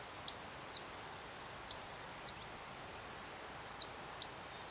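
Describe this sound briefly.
White-vented violetear hummingbird singing.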